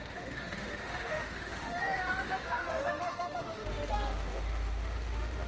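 Men's voices calling out, joined about three and a half seconds in by the steady low rumble of a truck-mounted crane's diesel engine working as it hoists a heavy load.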